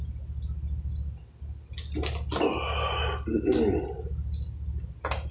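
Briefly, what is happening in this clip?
A person gulping water from a large plastic bottle.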